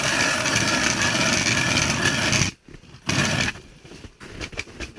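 Hand ice auger drilling through lake ice: a steady grinding for about three seconds that stops abruptly, a short second burst, then scattered scrapes and knocks.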